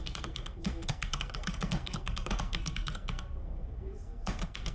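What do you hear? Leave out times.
Rapid typing on a computer keyboard.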